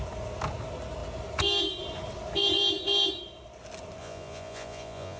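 Car horn giving three short toots: one about one and a half seconds in, then two close together a second later. A couple of faint clicks come before them.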